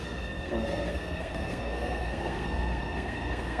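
Steady low rumble of an underground metro platform, with a thin steady high whine over it.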